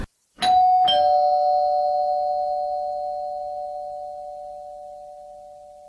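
Two-tone doorbell chime: a higher 'ding' and then a lower 'dong' about half a second later, both ringing on and fading away over about four seconds.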